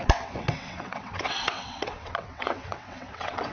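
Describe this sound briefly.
Handling noise close to the microphone: scattered clicks and knocks from things being picked up and moved.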